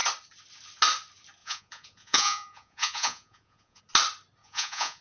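D'cobra M2000L spring-powered airsoft pistol, a plastic Glock 26 replica, fired several times as sharp clicks, its slide racked to re-cock between shots. Some shots are followed by a short metallic ping of the BB striking a steel plate target.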